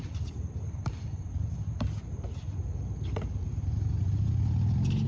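Basketball dribbled on a hard court: four sharp bounces about a second apart. From about halfway through, a motor vehicle's engine hum grows louder.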